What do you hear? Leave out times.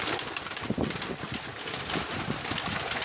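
A large flock of pigeons cooing while feeding, over many quick clicks and rustles of pecking and wing flaps.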